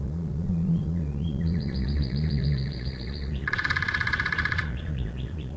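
Woodpeckers: a few high notes, then a fast series of repeated notes, then a louder rapid rattle about four seconds in that breaks off into a few separate notes.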